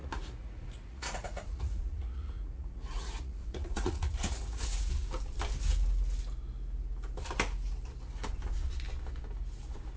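A white cardboard trading-card box being handled and opened: irregular rustling, scraping and sliding of cardboard, with scattered sharp taps and clicks. A steady low hum runs underneath.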